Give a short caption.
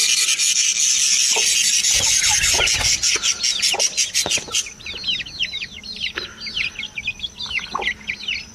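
Chicks peeping over and over in short, falling cheeps, with hens clucking among them.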